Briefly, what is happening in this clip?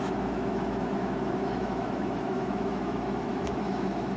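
A steady low hum, like a fan or appliance running in a small room.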